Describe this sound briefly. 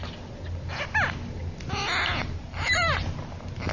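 One-week-old Ragdoll kittens mewing faintly: a few short, high cries that drop in pitch.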